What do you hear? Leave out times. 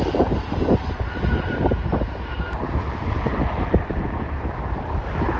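Jet airliner passing low overhead.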